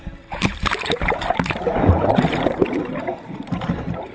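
Muffled rushing and gurgling of water around a camera moving underwater, with many irregular knocks and clicks.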